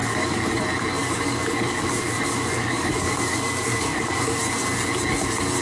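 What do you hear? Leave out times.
KitchenAid tilt-head stand mixer running steadily on speed 2, its dough hook kneading stiff pizza dough: an even motor hum and whine, with a few light knocks now and then.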